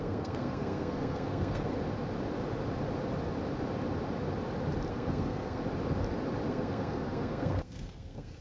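Steady road and wind noise of a car driving, heard from inside; it cuts off sharply about seven and a half seconds in.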